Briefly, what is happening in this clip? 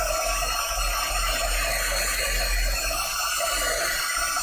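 Small corded handheld craft dryer running steadily, an even rush of air, drying chalk paste through a silk-screen transfer.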